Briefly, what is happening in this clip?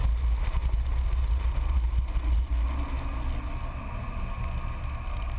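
Straight-piped Dodge Ram 2500's inline-six Cummins turbo-diesel heard from outside by the rear wheel: loud at road speed with tyre and wind noise, the engine note falling as the truck slows.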